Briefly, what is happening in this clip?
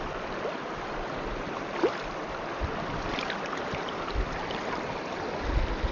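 Creek water rushing steadily over its bed.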